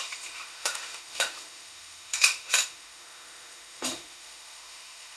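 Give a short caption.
Oil frying faintly in a steel kadai around freshly added ground masala gravy, with about nine sharp, irregular metal clinks of a steel spoon and bowl against the pan.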